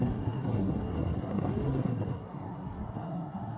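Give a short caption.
Wind buffeting the microphone and road noise from a moving car.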